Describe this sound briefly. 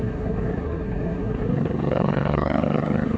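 Honda Africa Twin 1100 DCT's parallel-twin engine under way, its note rising under throttle and dropping back several times as the dual-clutch gearbox shifts itself in D mode.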